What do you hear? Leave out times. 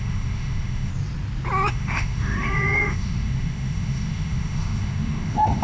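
Siamese cat calling up at birds.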